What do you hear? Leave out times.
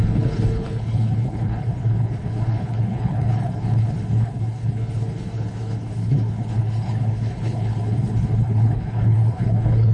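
Steady low hum and rumble inside a moving cable-car gondola as it travels along its cable.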